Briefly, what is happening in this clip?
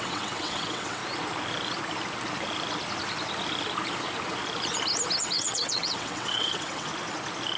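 A chorus of frogs calling in a steady haze.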